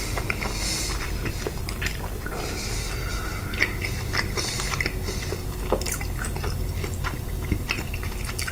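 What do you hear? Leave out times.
Close-miked wet chewing of slimy cooked spinach, with many small mouth clicks and smacks.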